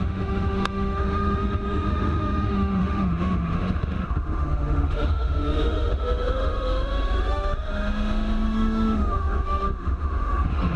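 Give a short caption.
Racing kart's 125cc two-stroke TaG engine at racing speed, heard onboard. The revs climb along the straights and drop off into the corners several times.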